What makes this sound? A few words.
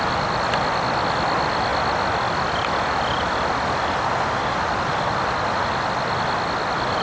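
ambient noise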